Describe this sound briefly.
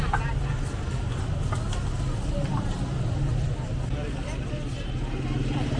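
Busy street ambience: passers-by talking over a steady low hum of traffic.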